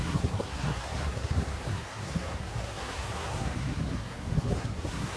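Wind buffeting the phone's microphone in uneven gusts, over small waves breaking and washing up the beach.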